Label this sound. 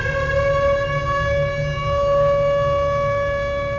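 siren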